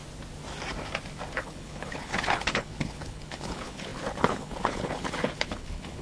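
Irregular light clicks and taps from handling tools and equipment on a workbench, over a faint steady low hum.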